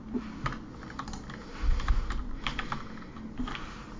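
Typing on a computer keyboard: a run of irregular key clicks entering a command, with a low thud about halfway through.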